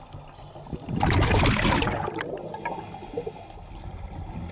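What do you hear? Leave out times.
Scuba diver breathing through a regulator underwater.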